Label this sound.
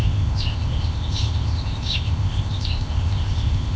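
bird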